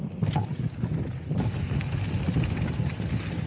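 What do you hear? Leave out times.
Downhill mountain bike descending a loose gravel dirt trail at speed: wind buffeting the action camera's microphone over a steady rumble of tyres on gravel, with knocks and rattles from the bike over bumps.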